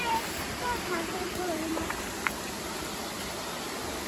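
A young child's high-pitched wordless voice: a few short calls that bend up and down in pitch over the first two seconds, over a steady background hiss, with a small click about two and a half seconds in.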